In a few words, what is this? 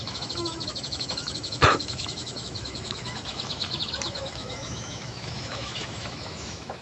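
animal call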